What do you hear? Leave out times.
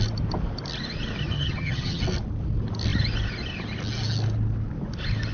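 Spinning reel being cranked, its gears whirring as line is wound in against a hooked salmon.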